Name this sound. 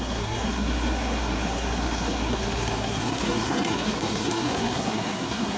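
track loader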